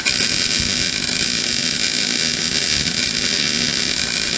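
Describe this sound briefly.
Wire-feed MIG welding arc laying one long continuous bead.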